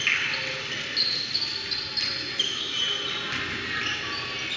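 Basketball being dribbled on a hardwood gym floor, with short high squeaks of sneakers on the court as players run and cut.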